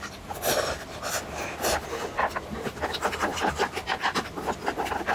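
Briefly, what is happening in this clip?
Eating sounds: a child slurping and chewing yakisoba noodles, with wooden chopsticks scraping and tapping a plastic takeout container in several runs of quick strokes.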